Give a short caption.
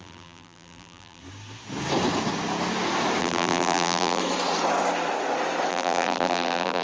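Nissan Xterra engine idling with a couple of short throttle blips.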